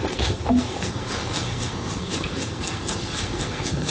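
Bristles of a stiff toothbrush flicked over and over to spatter white paint, a faint, regular flicking about four times a second. Two soft knocks in the first second.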